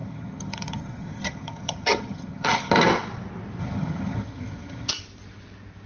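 Knife chopping through paracord onto a plastic cutting board: a few light taps, then two sharp knocks about two and a half seconds in. About five seconds in, a single sharp click as a Bic lighter is struck to melt the cut ends.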